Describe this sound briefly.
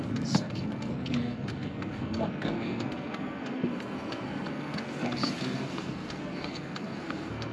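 Engine and road noise inside the cabin of a manual car being driven through a roundabout.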